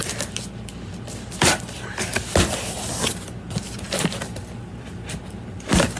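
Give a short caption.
A cardboard shipping box being cut and opened with scissors: three loud, sharp snaps or knocks and several smaller ones, with cardboard rustling and scraping between them.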